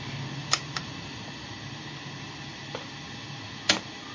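A few sharp clicks from metal parts and tools being handled at a Juki buttonhole machine's needle plate, the loudest about four seconds in, over a steady low hum.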